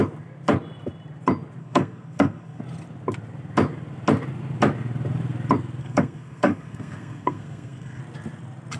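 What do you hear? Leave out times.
Meat cleaver chopping raw chicken on a round wooden chopping block.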